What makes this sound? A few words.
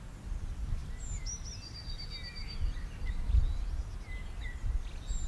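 songbird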